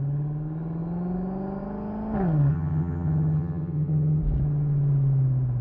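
BMW M5 F10's twin-turbo V8 running through an Akrapovič Evolution titanium exhaust: it rises in pitch under acceleration, drops sharply at a gear change about two seconds in, then runs on with the pitch slowly easing down.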